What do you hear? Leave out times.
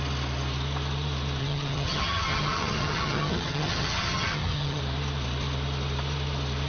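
Swing-blade portable sawmill running: its engine runs steadily with a low hum whose pitch dips and recovers several times.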